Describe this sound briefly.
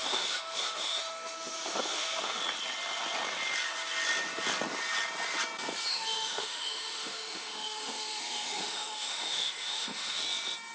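Wood lathe running while a hand-held gouge cuts a spinning wooden blank.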